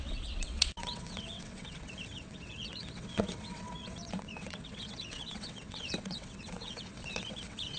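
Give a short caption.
A brood of newly hatched quail chicks peeping, many quick high chirps overlapping without a break.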